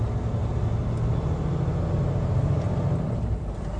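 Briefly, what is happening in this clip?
Kenworth T680 semi-truck driving at highway speed, heard from inside the cab: a steady, loud low engine and road rumble whose note dips and recovers several times.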